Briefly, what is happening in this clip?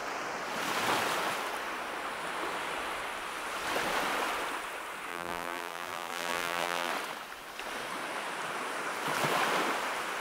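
Sea surf breaking on a rocky shore.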